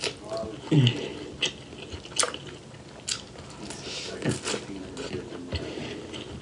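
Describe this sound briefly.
A person chewing and biting boiled corn on the cob: many small mouth clicks and smacks. A few short falling "mm" hums of enjoyment come in between.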